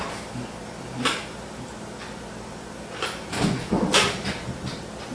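A few scattered light knocks and clicks over a low steady hum, the loudest cluster about three and a half seconds in.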